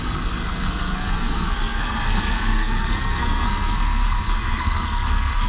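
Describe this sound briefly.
Racing kart engine heard from the driver's seat.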